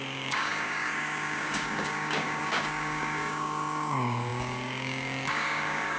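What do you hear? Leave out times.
Lumae Skin microdermabrasion wand's suction motor humming steadily while its tip is worked over the nose.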